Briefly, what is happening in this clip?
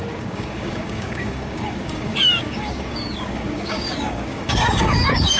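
A large flock of birds calling together, many short overlapping calls.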